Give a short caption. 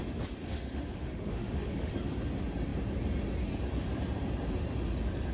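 Freight cars, covered hoppers and tank cars, rolling steadily past: a continuous rumble of steel wheels on the rails.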